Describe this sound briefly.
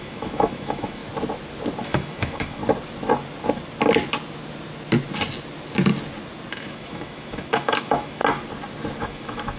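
Small screwdriver working screws out of a Datawind PocketSurfer2 handheld's casing: irregular sharp clicks and taps, bunched in a few quick clusters.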